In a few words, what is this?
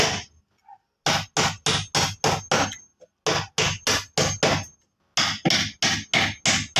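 hammer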